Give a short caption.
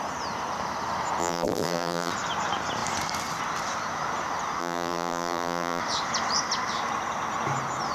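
Outdoor ambience.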